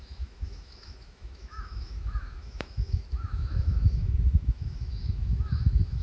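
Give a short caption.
Woodland birds calling.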